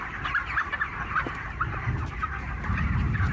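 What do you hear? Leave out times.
A large flock of broiler chickens clucking and peeping in a dense, continuous chatter.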